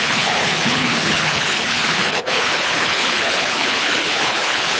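Water from a museum flash-flood display cascading over artificial rock ledges into a pool: a loud, steady rush of splashing water.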